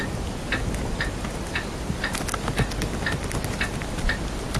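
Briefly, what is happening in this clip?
Chinese dwarf hamster nibbling a leafy green.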